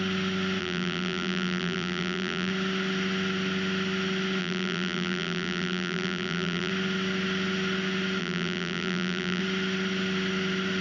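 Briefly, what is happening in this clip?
Floatplane's piston engine and propeller running steadily at high power, one even drone that holds its pitch, during the takeoff run from water.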